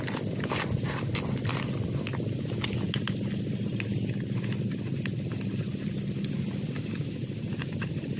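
Irregular light clicks and taps of a knife and a green bamboo tube being handled, with one sharper knock about three seconds in, over a steady low rumble.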